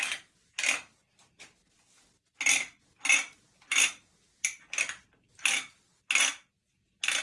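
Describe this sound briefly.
Manual ratcheting pipe threader being backed off a freshly cut thread on steel pipe, its ratchet set to reverse. A series of metallic ratchet clicks and clanks.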